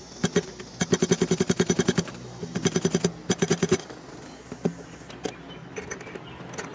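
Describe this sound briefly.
A steel pick scraping, prying and clicking against the metal case and terminals of an old garden-tractor ignition switch, in irregular bursts of rapid clicks with short pauses between them.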